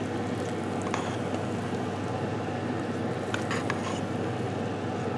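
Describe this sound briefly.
Risotto simmering and sizzling in a stainless steel pot as it is stirred with a spatula.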